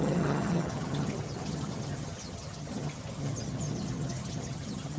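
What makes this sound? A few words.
rain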